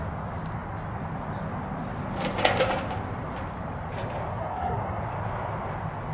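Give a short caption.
Wild birds chirping around a backyard bird feeder.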